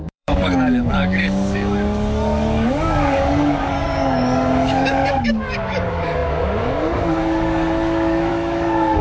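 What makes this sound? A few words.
car engine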